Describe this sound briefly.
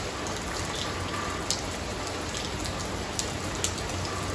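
Steady rain falling on a wet tiled floor and into puddles, with many close drops ticking sharply.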